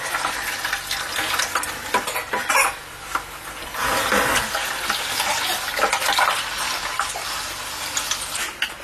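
Wash water draining by gravity from a mini twin-tub washing machine's drain hose into a plastic bucket: a faint pouring trickle, with a few small knocks.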